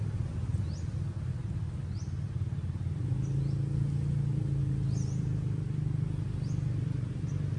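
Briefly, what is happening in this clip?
Outdoor background: a steady low rumble, like distant traffic.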